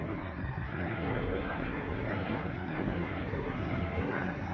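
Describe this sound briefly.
Airbus A350 jet engines running as the airliner flies overhead and climbs away: a steady jet roar with deep rumble.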